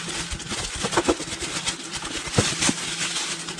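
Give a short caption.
Spoon scraping the scales off a croaker inside a plastic bag: many quick, irregular scratching strokes mixed with the crinkle of the bag, over a faint steady hum.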